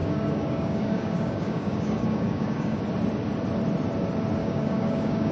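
Steady mechanical drone: a low, even hum with a few constant tones held throughout, unchanging for the whole stretch.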